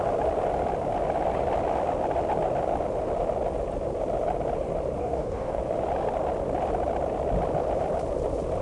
Whipping wind harps Kaunas, Lithuania
Recorded during the 'Environmental Sound Installation' workshop in Kaunas
12 April 2012